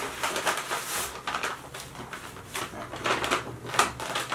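Paper takeout bag and paper food wrapping crinkling and rustling as hands dig into the bag and pull the wrapped food out, busy at first, quieter in the middle, then busy again near the end.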